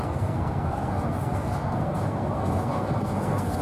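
Steady running noise of a Class 43 HST (InterCity 125) at speed, heard from inside a passenger coach: a continuous rumble and hiss of wheels on track.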